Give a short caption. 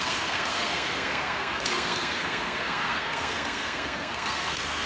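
Badminton hall ambience: a steady hubbub of voices and movement.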